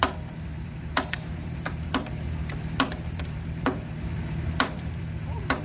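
Sledgehammer striking a steel drift against the bucket pin of a Doosan 207 excavator's bucket linkage, driving the pin during a bucket change. Seven sharp metallic blows land about one a second, over a steady low engine hum.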